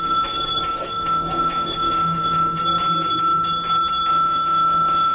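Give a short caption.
Temple puja bell ringing continuously and loudly, a steady unbroken ring, as during the deity's ritual bathing. Voices are faintly heard underneath.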